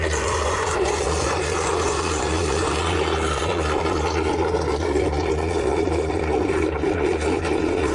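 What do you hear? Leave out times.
Thermal oxygen lance burning into a solid steel shaft: a steady rushing noise of oxygen jetting through the burning rod and molten steel spattering. A steady low drone runs underneath.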